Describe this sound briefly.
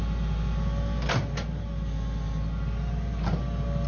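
Excavator's diesel engine running, its load and level stepping up and down several times, with repeated sharp metallic clanks from the machine at work.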